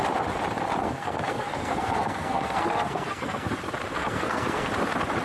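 Sea surf breaking and washing over a rocky shore in a steady rush, with wind buffeting the microphone.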